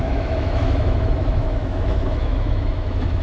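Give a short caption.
Honda NC750X motorcycle's parallel-twin engine running on the move, a steady low drone that rises and falls slightly in pitch.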